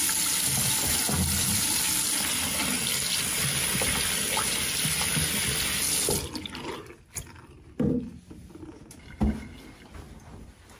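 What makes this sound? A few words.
faucet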